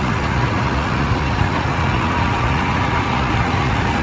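Steady rain falling outdoors, an even hiss with a low steady hum underneath.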